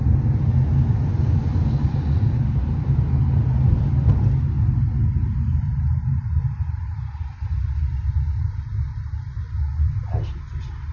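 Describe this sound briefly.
Steady low engine and road rumble of a car moving in slow traffic, heard from inside the cabin, with a few light clicks.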